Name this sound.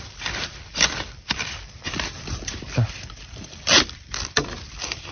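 digging spade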